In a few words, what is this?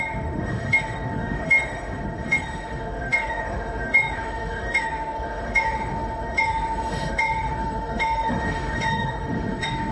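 crossing bell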